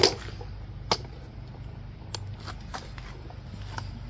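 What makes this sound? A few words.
tractor seat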